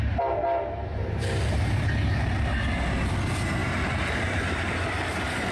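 Amtrak GE P42DC diesel locomotive no. 100 gives a short horn toot about half a second in. It then passes close by: a loud, steady diesel rumble and a rush of wheels on the rails as the coaches follow.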